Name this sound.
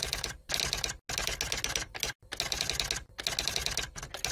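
typewriter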